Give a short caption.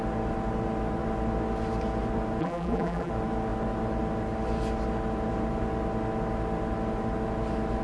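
Steady machine hum made of several fixed tones over a low rumble.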